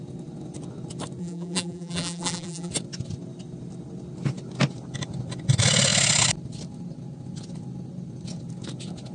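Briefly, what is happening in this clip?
Small metal parts and soda-can lids handled by hand on a work mat: scattered clicks and taps.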